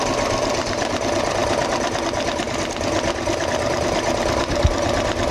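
Electric sewing machine running steadily at speed, its needle stitching rapidly through layers of reflective tarp and foam insulation to sew up the end seam of a cooler bag.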